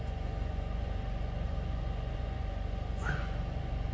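Van engine idling steadily with a fast, even pulse, heard from inside the cab.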